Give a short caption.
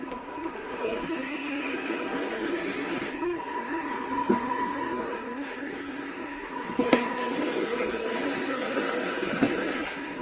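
Small electric drive motors of an Arduino-controlled line-following robot whining as it drives and steers along the tape line, pitch rising and falling as it speeds up, slows and turns. A steady high-pitched whine runs underneath, and there are several sharp clicks along the way.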